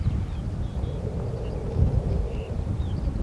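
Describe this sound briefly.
Wind buffeting the microphone with an uneven low rumble.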